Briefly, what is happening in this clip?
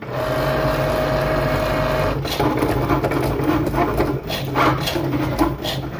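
Cricut Maker cutting machine running a cut: its motors whir and hum steadily as the blade carriage and mat shuttle back and forth.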